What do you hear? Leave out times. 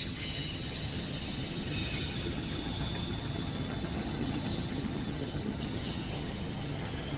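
Freight train's autorack cars rolling past on a curve: a steady rumble of steel wheels on rail, with high-pitched wheel squeal from the curve coming and going.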